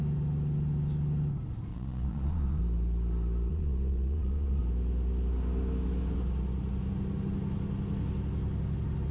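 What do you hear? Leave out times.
Cummins ISX inline-six diesel of a Kenworth W900L truck running steadily on the highway, heard from the cab.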